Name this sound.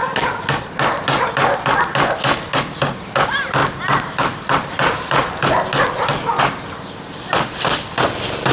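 dog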